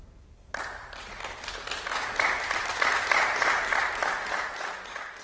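Audience applauding: the clapping breaks out suddenly about a second in, swells, then tapers off near the end.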